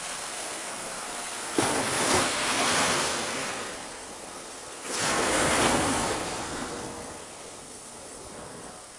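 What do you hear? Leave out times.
Sea waves breaking on a beach.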